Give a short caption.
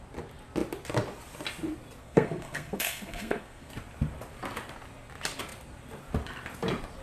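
Small plastic food tubs being handled on a table: lids pressed and snapped on, tubs set down and stacked.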